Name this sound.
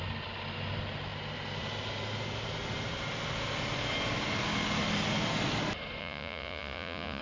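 tractor engine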